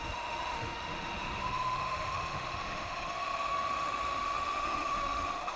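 Electric motor and gear drivetrain of an Axial Yeti XL RC truck whining steadily as it drives over asphalt, the pitch creeping up and then dropping near the end as it slows, over a rough low rumble of tyres on the road.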